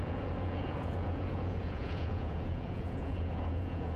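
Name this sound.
helicopter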